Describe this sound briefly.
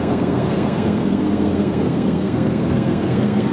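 A boat's engine running steadily under the rush of wind and choppy sea, with wind buffeting the microphone.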